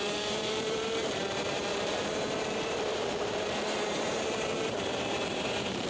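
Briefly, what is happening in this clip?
TM K9C 125 cc two-stroke shifter kart engine at race pace, heard from on board the kart. Its pitch climbs and drops again and again as the kart accelerates, shifts gear and slows for the corners.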